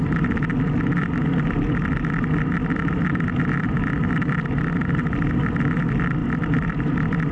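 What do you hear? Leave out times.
Steady wind and road noise from a moving bicycle, with wind on the camera's microphone.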